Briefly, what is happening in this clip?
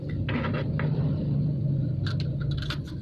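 Serrated kitchen knife cutting onion and green bell pepper on a plastic cutting board: irregular sharp taps of the blade on the board.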